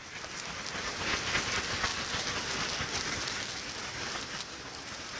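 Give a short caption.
Hand-held pyrotechnic flares burning with a dense crackling hiss.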